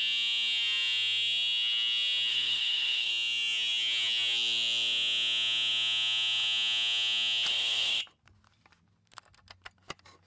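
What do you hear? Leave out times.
Cerberus Pyrotronics EHM-D fire alarm horn/strobe, a rebranded Wheelock horn strobe, sounding a continuous, uncoded horn signal: one very loud, steady, high buzzing tone.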